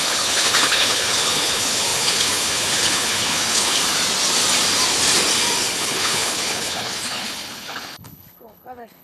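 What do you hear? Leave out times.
Freight train of tank-container wagons passing close by at speed.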